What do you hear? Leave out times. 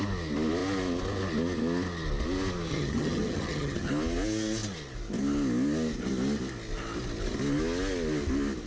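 Yamaha YZ250 two-stroke dirt bike engine, ridden hard, its pitch rising and falling over and over as the throttle is worked. The throttle is chopped briefly a few times.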